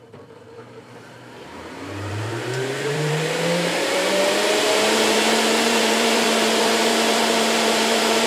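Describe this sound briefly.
Breville Juice Fountain Elite high-speed centrifugal juicer switched on with a click.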